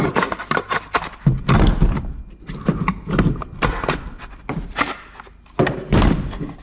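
The metal body of a truck bunk heater and its hard plastic shell knocking and clattering against each other as they are handled and fitted together by hand: a run of irregular thunks and light rattles, the heaviest knocks about one and a half seconds in and again about six seconds in.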